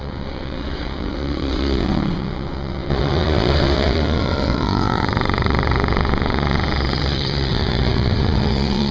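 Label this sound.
moped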